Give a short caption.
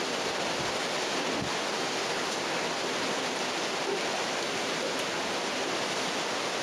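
Steady rushing noise of wind and water passing a moving ship.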